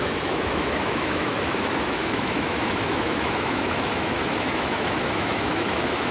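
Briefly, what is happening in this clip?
Mountain stream rushing and splashing over boulders in small cascades, a steady, even rush of water.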